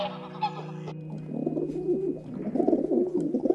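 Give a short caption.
Birds calling.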